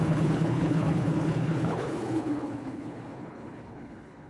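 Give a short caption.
Large multi-cylinder diesel generator set running at a steady speed, a deep even hum with no change in pitch.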